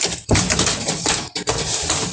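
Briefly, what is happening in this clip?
Cake batter being beaten by hand in a plastic bowl.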